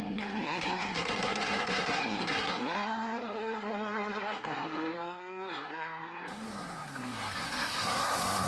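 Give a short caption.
Rally cars taking a tight hairpin one after another: their engines rev hard, drop off and climb again through the gears.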